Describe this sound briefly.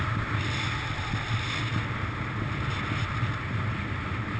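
Wind rushing over the camera's microphone during a downhill ski run, with skis hissing on packed snow and a few brief louder scrapes now and then.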